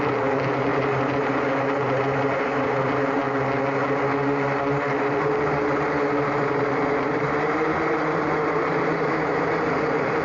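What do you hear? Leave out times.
Octocopter's eight rotors buzzing steadily in flight: a dense hum of several steady tones.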